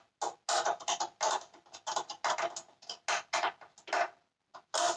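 Irregular plastic clicks and rattles, a few a second, from the plastic cyclone cone assembly of a Dyson Cinetic Big Ball vacuum being handled and probed by hand.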